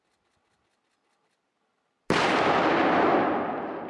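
Demolition charge detonating: after about two seconds of quiet, a sudden loud blast that rings on and slowly dies away.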